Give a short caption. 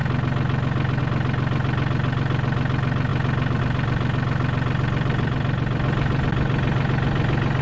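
Compact loader tractor's diesel engine running steadily at an even speed, a constant low drone heard close up from the operator's seat.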